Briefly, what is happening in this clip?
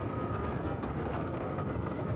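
Steady running noise of a vehicle driving along a paved highway: engine and tyre noise, with a thin steady whine over it.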